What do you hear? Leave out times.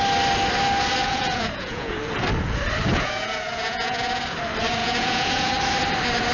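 ZMR quadcopter's brushless motors and propellers whining steadily, heard through the onboard camera, the pitch wavering with throttle.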